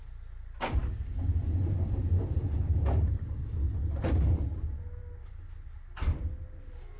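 Sliding doors of a Seibu 2000 series train working, heard from inside the car: a sharp knock about a second in, then a low rumble with more knocks, the loudest about four and a half seconds in, and one more knock near the end.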